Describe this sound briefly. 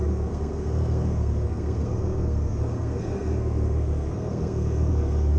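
Jet ski engine idling with a steady low rumble, mixed with water and wind noise on the ski-mounted microphone.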